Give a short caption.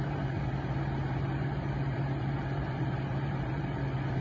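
A steady, unchanging low mechanical hum with a constant drone underneath an even wash of noise.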